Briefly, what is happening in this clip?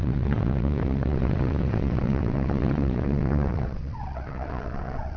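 Wind buffeting the camera microphone in paraglider flight, a heavy low rumble.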